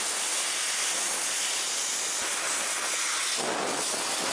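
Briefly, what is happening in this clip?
Compressed-air duster gun blasting with a steady, loud hiss. A plastic hose taped into its nozzle draws baking soda up by the venturi effect and sprays it onto a metal brake caliper bracket to strip the muck off it.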